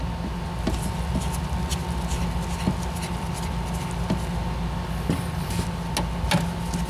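Scattered small clicks and scrapes of a screwdriver turning a screw-type plastic trim clip in car trunk carpet, the sharpest pair about six seconds in as the clip is pulled out, over a steady low background hum.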